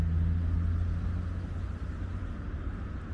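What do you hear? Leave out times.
City street traffic: motor vehicles running past in a continuous low rumble.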